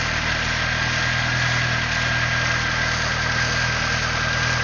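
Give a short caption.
Volkswagen Scirocco's 1.8-litre JH four-cylinder engine idling steadily, fitted with a Remus sport exhaust and a Group A (about 63 mm) pipe from the catalytic converter back.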